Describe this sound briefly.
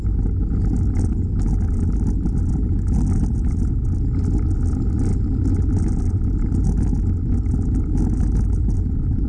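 Steady low rumble of wind and road noise from riding a bicycle.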